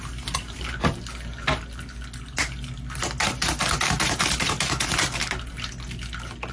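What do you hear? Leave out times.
A deck of cards shuffled by hand.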